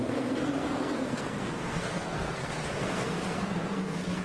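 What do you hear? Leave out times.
2021 Toyota Tacoma TRD Off-Road's V6 engine pulling the truck up a rocky dirt trail, over a steady rush of tyre and trail noise.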